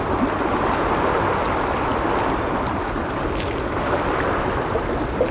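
Sea swell washing against an exposed shoreline: a steady rushing of water with no separate wave crashes.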